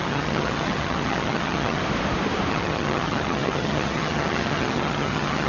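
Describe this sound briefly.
Steady rush of whitewater through river rapids, an even roar that holds without change.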